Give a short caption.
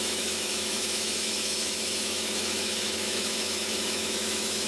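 A sandblaster gun blasting abrasive at a small rusty steel calendar plate to strip the rust.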